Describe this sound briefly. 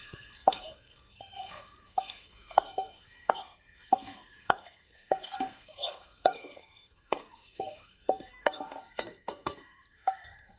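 A metal spoon scraping and knocking against a non-stick pan and a steel bowl as thick, soupy noodles are scraped out of the pan into the bowl.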